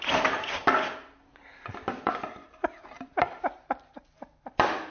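Irregular clattering and knocking of wood and tool being handled, with louder rustling bursts in the first second and again near the end.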